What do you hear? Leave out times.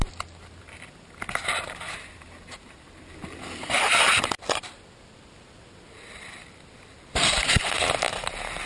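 Close scraping, rustling and crackling of clothing and dry brush against a body-worn camera's microphone, with many sharp clicks.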